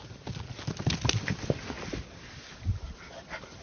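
German Shepherd puppies' paws pattering and scuffling on concrete: irregular clicks with a few low thumps.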